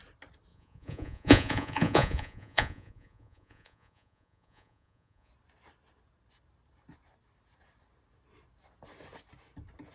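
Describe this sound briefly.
Old Bonis Never Stop fur sewing machine run in short spurts, about eight in a row, as a missed stretch of seam is stitched over again.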